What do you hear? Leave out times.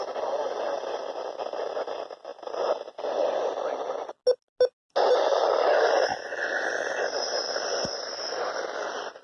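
Handheld Midland NOAA weather radio's speaker hissing with static, cutting out for a moment several times.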